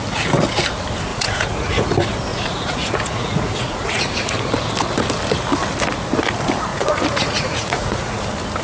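Goats eating treats from a hand: a run of small, irregular clicks and crunches, coming thickest in the second half.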